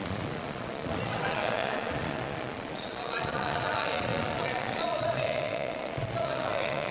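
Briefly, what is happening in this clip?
Live basketball play echoing in a large gym: the ball bouncing on the wooden court, sneakers squeaking in short high chirps, and players calling out to one another.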